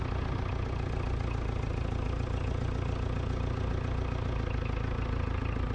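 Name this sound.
tractor engine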